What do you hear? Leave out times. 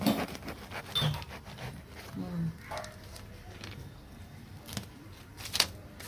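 Serrated knife scraping and cutting through the fibrous skin of a ripe palmyra palm fruit, in short, irregular scrapes.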